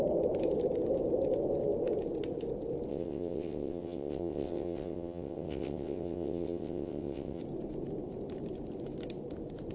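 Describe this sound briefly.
Wood fire crackling in a fireplace.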